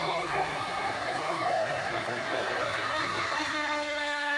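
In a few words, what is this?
siren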